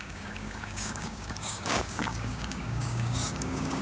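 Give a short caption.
A dog licking a person's face right at the microphone.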